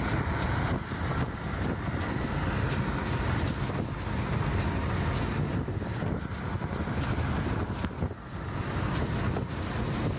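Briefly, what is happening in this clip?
Steady road and wind noise inside a Tata car's cabin at highway speed, with the engine running under it; the level dips briefly a few times.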